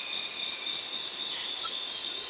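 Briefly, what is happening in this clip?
Amazon rainforest insect chorus: a steady, fast-pulsing high trill throughout.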